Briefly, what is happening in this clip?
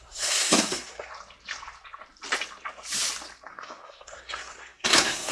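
Thai yellow chicken curry boiling in a stainless steel stockpot.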